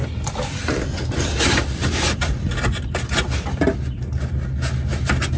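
Irregular knocks, clicks and rubbing as a plastic snorkel body is worked against the fender and A-pillar and will not seat, jammed tight against a bracket. A steady low hum runs underneath.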